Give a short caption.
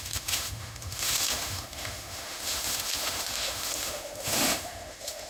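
Water hyacinth plants rustling and crackling as they are pulled up by hand, with splashing and sloshing in shallow muddy water. Irregular, with a few sharper snaps scattered through.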